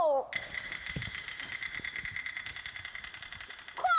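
A woman's sung phrase ends about half a second in. Then a fast, even roll of percussion strokes, about ten a second, runs over a steady ringing tone: the opera accompaniment's percussion.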